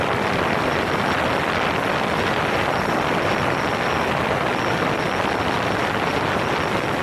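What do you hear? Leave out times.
DJI Phantom 4 quadcopter's propellers and motors running in flight, picked up by a camera mounted on the drone itself: a steady, dense rushing noise with a thin high whine on top.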